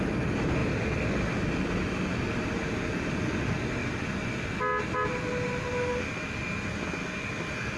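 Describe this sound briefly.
Steady road and engine noise inside a moving car.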